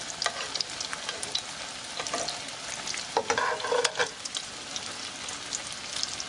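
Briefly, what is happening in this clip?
Breaded potato cakes frying in hot canola oil in a cast-iron skillet.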